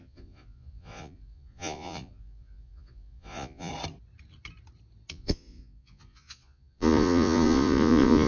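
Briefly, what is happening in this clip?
A few light clicks and scrapes.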